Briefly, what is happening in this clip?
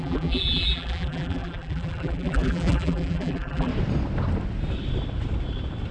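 Steady wind buffeting on the microphone and low road rumble of a moving car.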